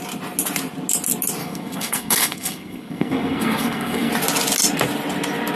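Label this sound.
cordless driver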